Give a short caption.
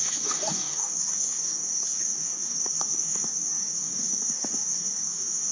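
A steady, high-pitched insect chorus shrilling without a break.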